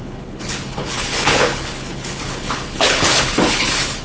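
Rustling and handling of packaging in a cardboard box, in several bursts, with a few sharp knocks in the second half.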